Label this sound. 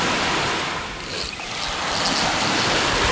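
waves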